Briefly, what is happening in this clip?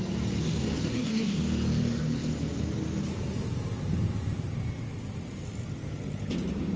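Road traffic on a town street: cars and motorcycles passing.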